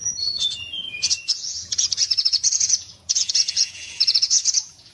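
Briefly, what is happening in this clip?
Male olive-backed sunbird (sogon) singing in full voice: long runs of rapid, very high twittering broken by short pauses, with a few short falling note series between them.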